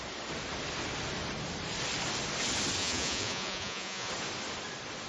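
Wind rushing across a camcorder microphone with the sea behind it, a steady noise that swells to its loudest about halfway through and then eases.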